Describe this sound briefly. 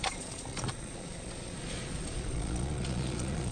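Inside the cab of a moving vehicle on a rough dirt track.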